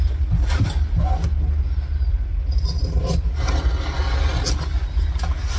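Fabric pieces and fusible interfacing being handled and laid out on an ironing surface: soft rustling and scraping with a few light taps, over a steady low hum.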